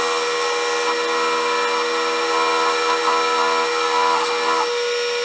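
Jet 1015 mini wood lathe running at a steady speed, a faint motor whine made of several steady tones.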